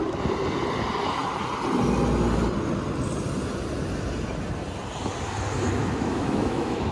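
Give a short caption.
Diesel semi-trucks driving past one after another, their engines running under load.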